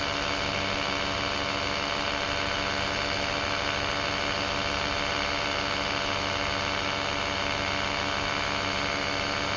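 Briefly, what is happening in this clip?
Paramotor engine and propeller running steadily in level flight, a constant drone that holds the same pitch and level throughout.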